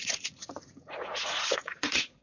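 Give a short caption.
A sealed cardboard trading-card box being cut and pried open with a knife and handled: irregular clicks, knocks and scraping, with longer stretches of rustling and tearing of the wrap and cardboard.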